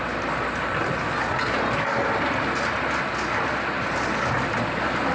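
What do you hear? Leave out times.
Hyundai hydraulic excavator running while its bucket breaks apart and pulls down a concrete and brick wall. The steady engine sits under crumbling masonry, with several sharper cracks and crunches of concrete giving way.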